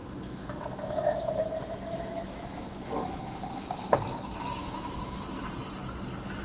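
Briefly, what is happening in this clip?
Carbonated soda poured from a plastic bottle into a glass beer mug: a steady splashing stream with a fizzing hiss, its pitch rising as the mug fills.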